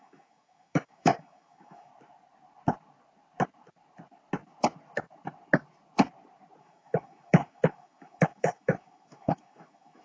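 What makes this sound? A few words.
stylus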